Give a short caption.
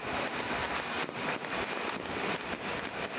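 Many fireworks and firecrackers going off at once: a continuous din of crackling with many sharp bangs.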